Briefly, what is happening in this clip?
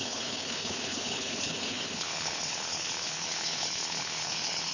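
Pneumatic rock drill, air-fed by a tractor-driven compressor, hammering steadily into hard rock.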